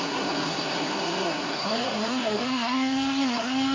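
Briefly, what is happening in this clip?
Countertop blender motor switching on and running at high speed, puréeing cooked squash, milk and broth into a smooth soup. Its pitch steps up and dips back several times as it runs.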